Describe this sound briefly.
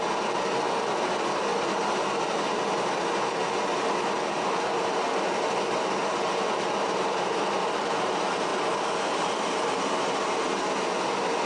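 Small jet engine running steadily at constant speed: a loud, even rush of exhaust with a steady whine in it.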